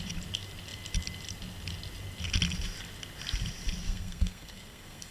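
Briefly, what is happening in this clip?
Underwater sound heard through a camera's waterproof housing as it tumbles on its line.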